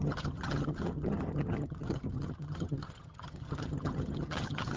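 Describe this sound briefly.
A bicycle being ridden, with dense, irregular rattling and clattering from the bike over the path and a constant low rumble.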